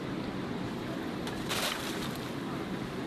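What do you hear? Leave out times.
Chicken deep-frying in oil in a large cast-iron cauldron: a steady sizzle over the hum of the burner.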